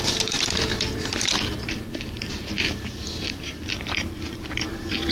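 A person chewing a mouthful of sandwich close to the microphone: a run of quick wet mouth clicks, dense and loudest in the first second and a half, then sparser and quieter.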